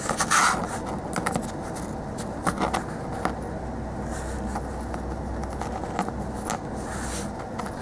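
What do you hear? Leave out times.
Small plastic spur gears handled by fingers on a cutting mat: scattered clicks, taps and scrapes.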